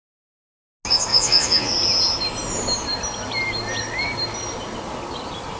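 Silence for the first second, then quiet outdoor ambience with songbirds singing: a quick run of high notes at first, then scattered chirps and a couple of lower whistled phrases.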